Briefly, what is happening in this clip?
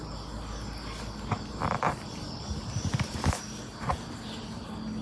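Two cats play-wrestling on a tiled floor.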